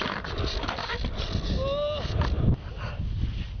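Skateboard rolling and clattering on the concrete of a skatepark bowl, with a strong low rumble and sharp clacks. A short high call sounds about two seconds in.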